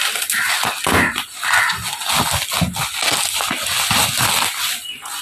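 Bubble wrap crinkling and crackling as hands pull and unwrap it, in irregular bursts, loudest about a second in.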